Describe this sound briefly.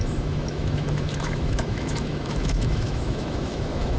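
Gray squirrel feeding on seed on a wooden table close to the microphone: irregular small clicks and taps as it cracks seed shells and noses through the seed.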